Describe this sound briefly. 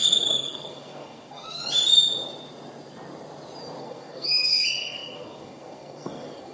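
A bird calling, each call a quick run of notes stepping downward in pitch.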